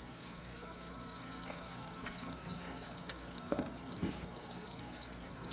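Crickets chirping steadily in a high, pulsing trill, with a few faint clicks and a soft knock about four seconds in.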